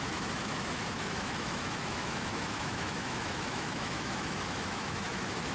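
Fast mountain river rushing over rocks: a steady, even rush of white water.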